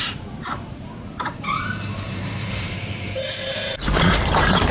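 Juvenile greater coucal giving a few sharp clicks with its beak open, then a short hiss about three and a half seconds in.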